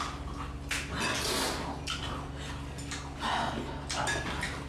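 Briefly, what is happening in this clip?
People slurping chicken thukpa, a noodle soup, in short irregular slurps, with spoons clicking against ceramic bowls now and then.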